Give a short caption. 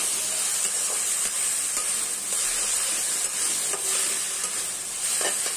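Grated vegetables frying in a wok with a steady high sizzle, stirred with a spatula, with a few short scrapes of the spatula against the pan.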